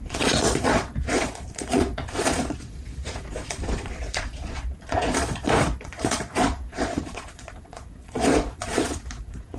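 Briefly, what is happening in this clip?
Slime being squished and stretched by hand, giving irregular bursts of wet crackling and popping with short pauses between handfuls.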